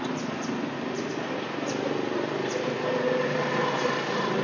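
Outdoor background: a steady low hum with short, high chirps repeating at uneven intervals.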